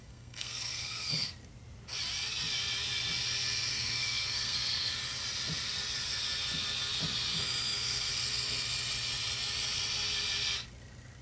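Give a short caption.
Electric motors and plastic gear trains of a motorized Lego Technic excavator whirring as it drives its tracks, turns and moves its arm, with faint gear clicks.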